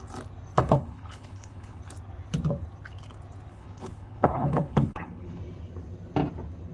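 Black coffee boiling in an aluminium pot while a ladle pours it back in a thick stream, liquid splashing into liquid. A few sharp knocks of the metal ladle against the pot come through over a steady low hum.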